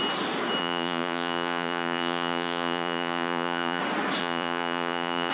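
A thin high-pitched beep repeating in short dashes, irregularly about every half second to second, over a steady even hiss.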